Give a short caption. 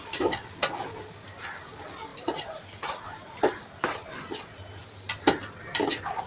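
A spoon stirring and scraping chicken pieces around a metal pot, with irregular knocks and scrapes against the pot's side and bottom, over a faint sizzle of the meat sautéing in oil and masala.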